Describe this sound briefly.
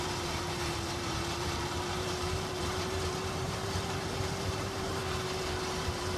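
Fendt Vario tractor running under steady heavy load while driving a front-mounted Trejon Optimal 2650HD snow blower through very heavy snow. A steady machine whine that wavers slightly in pitch sits over a constant rushing noise of the snow being thrown.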